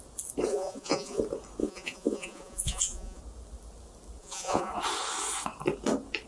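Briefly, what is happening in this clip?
Close-miked chewing of chocolate-cookie ice cream cake and an ice cream sandwich: wet mouth smacks and clicks with soft crunches of cookie.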